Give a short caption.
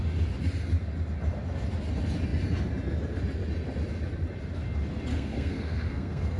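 Freight cars of a passing train rolling by close at hand: a loud, steady rumble and clatter of steel wheels on the rails.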